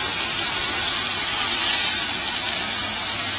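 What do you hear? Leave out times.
Bacon strips sizzling on the hot enamelled griddle plate of a Weber Q 1000 gas grill: a steady frying hiss with occasional faint pops of spattering fat.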